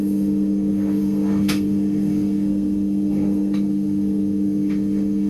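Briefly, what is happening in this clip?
A steady low hum of a few held tones, with a few faint soft ticks.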